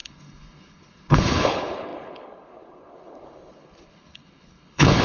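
.44 Special revolver firing 255-grain hard-cast rounds: two shots, about 1 and 4.5 seconds in, each followed by a long echo dying away over a second or more.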